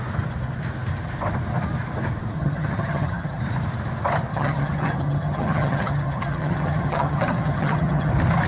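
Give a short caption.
Small narrow-gauge steam locomotive hauling coaches, coming closer and passing close by, growing louder throughout, with sharp clicks and clatter from the wheels on the rails that crowd together as the coaches go past.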